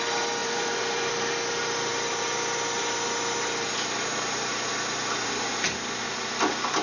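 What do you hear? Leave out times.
A Chevalier FSG-1224AD surface grinder switched on.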